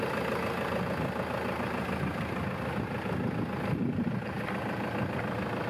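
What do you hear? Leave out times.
New Holland TD5010 tractor's four-cylinder diesel engine idling steadily.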